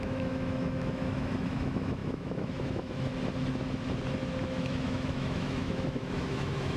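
John Deere combine with a corn head running while harvesting corn: a steady machine drone with a constant low hum.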